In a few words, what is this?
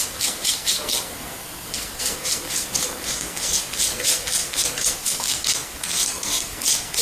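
razor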